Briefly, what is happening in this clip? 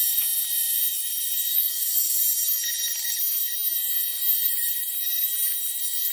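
Bosch electric detail sander with a triangular pad running with a steady high-pitched whine while sanding a carved wooden figure.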